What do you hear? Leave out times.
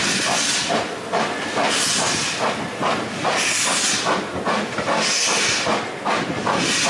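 Ivatt Class 2MT 2-6-0 steam locomotive No. 46447 pulling away, its exhaust beating in loud hissing chuffs.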